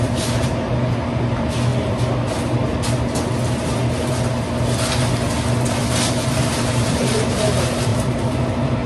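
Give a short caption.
Steady mechanical hum of sandwich-shop equipment, with scattered light rustles and clicks of a sandwich being made and wrapped.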